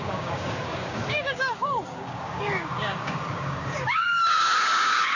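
Fairground ride rumble with distant riders' whoops and calls, then near the end a loud, high, sustained scream held on one pitch for over a second as the Zipper ride swings into motion.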